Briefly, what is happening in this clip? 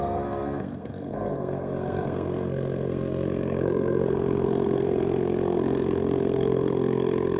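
Heavily loaded, junk-built Vespa scooter's two-stroke single-cylinder engine running under load with several riders aboard.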